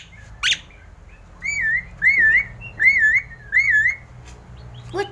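Javan myna whistling: two short sharp notes at the start, then four alike wavy whistles, each rising and falling, about two seconds in, and another sharp note near the end.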